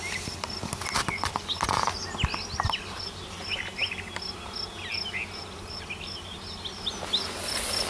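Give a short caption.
Honeybees buzzing around an open hive.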